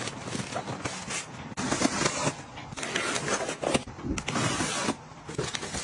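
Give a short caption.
Objects being handled and moved about close up: continuous rustling and scraping with many small clicks and knocks.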